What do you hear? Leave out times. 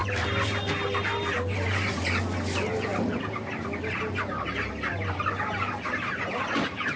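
A flock of broiler chickens clucking and peeping all together.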